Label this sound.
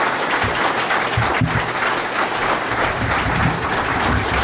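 audience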